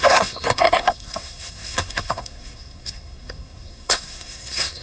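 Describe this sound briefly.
Handling noises from a petrol chainsaw with its engine off.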